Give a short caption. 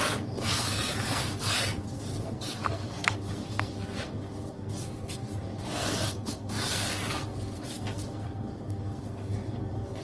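Gloved hands rubbing and crumbling dry red sand in a plastic tub.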